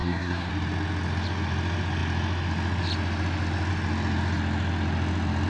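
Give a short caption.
Sonalika DI 50 RX tractor's diesel engine running steadily under load while its rear rotary tiller churns dry soil.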